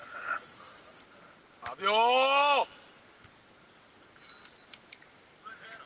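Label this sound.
shout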